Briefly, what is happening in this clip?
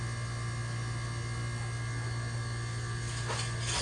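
A steady electrical hum from a running machine.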